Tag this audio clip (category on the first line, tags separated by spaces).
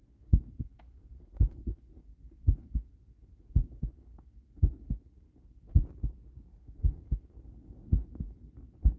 Sound effects > Human sounds and actions
heart heart-beat pattern heartbeat